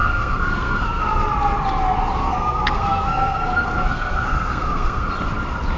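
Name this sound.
siren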